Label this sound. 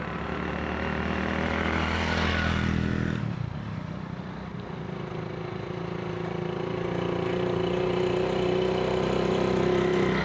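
motorcycle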